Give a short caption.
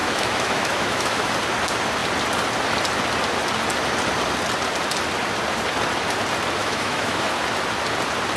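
Heavy rain falling steadily: a dense, even hiss with scattered sharp taps of single drops and no thunder.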